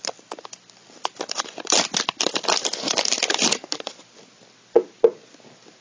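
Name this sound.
plastic packaging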